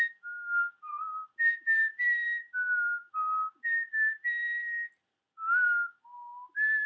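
A person whistling a tune: a quick run of short notes that step up and down in pitch, then one long held note near the end.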